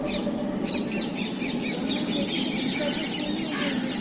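Small birds chirping outside: a rapid series of short, high chirps over a faint steady background.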